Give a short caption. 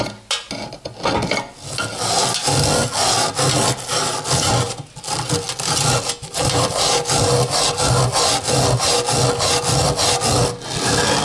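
A flat steel scraper scraping wet, loosened rust off an iron bayonet blade in separate, irregular strokes.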